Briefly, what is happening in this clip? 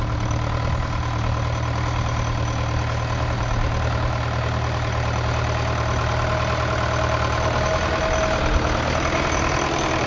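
Vintage tractor engines running steadily under load while working a field. A blue Ford tractor pulling a disc harrow is heard first.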